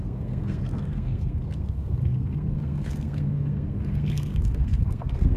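Water trickling and lapping around a kayak on calm water, with a few brief drips and splashes about three and four and a half seconds in, over a low steady rumble.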